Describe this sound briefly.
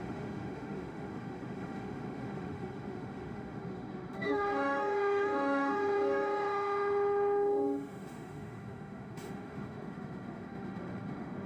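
Diesel locomotive hauling a freight train past at close range, its engine running steadily.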